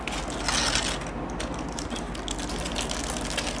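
Aluminium foil being peeled back and crinkled off a cake: a dense run of crackles, loudest just before a second in.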